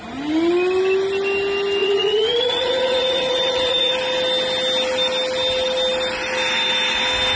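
Airbot Supersonics 3.0 cordless stick vacuum switching on: the motor spins up with a rising whine and settles at a steady pitch. About two seconds in it steps up to a higher, steady whine and runs on.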